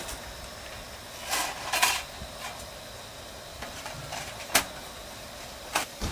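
A folding sheet-metal fire pit being handled: a few short, sharp metal clanks and scrapes as its panels are set, and crinkling as a foil sheet is laid and pressed into its base.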